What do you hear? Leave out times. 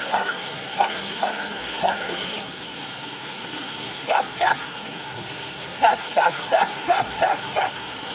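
Dog barking in runs of short, high yaps, with some in quick pairs.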